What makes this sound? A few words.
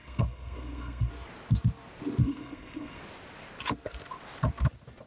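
computer keyboard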